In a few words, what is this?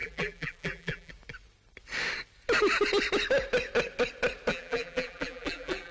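laughter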